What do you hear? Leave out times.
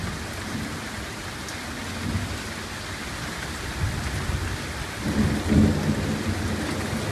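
Steady rain falling, heard as an even hiss.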